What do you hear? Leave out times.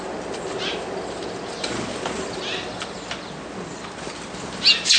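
Eurasian tree sparrows chirping in short, scattered calls.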